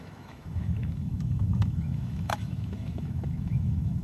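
Break-action shotgun being handled after a shot, with a few light clicks of the action (one at the start and a sharper one about two and a half seconds in), over a low, steady rumble.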